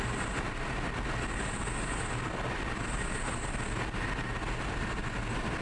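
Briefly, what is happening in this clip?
Cab noise of a loaded Suzuki New Carry pickup at highway speed: its 1.5-litre four-cylinder engine running hard under an 800 kg load, with steady road and wind rumble. A high hiss comes and goes several times over it.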